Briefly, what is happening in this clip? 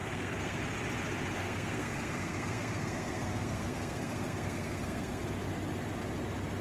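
State Railway of Thailand GEA-class diesel-electric locomotive No. 4559 idling at a platform: a loud, steady engine hum.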